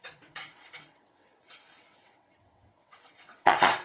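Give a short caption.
Irregular clinks, knocks and clatter of hard objects being handled and set down: ceramic tiles and hand tools knocking together, with quieter scraping between.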